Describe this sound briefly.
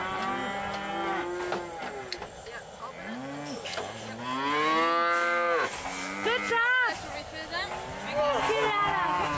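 Calves bawling over and over, with several calls overlapping at different pitches.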